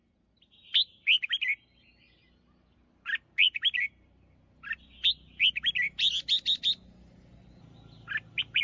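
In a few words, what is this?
bulbul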